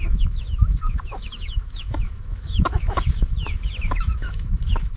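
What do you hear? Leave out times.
A flock of chickens clucking.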